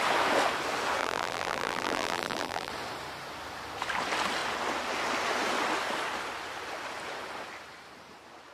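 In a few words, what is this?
sea waves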